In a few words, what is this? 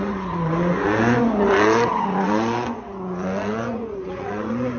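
car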